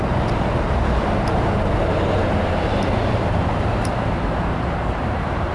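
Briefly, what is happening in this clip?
Car engines running nearby: a steady low hum that shifts in pitch.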